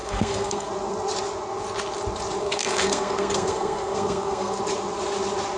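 A colony of honeybees buzzing steadily inside a wooden hive box behind a wire-mesh screen, heard close up. A few light clicks and knocks come near the start and about two and a half seconds in.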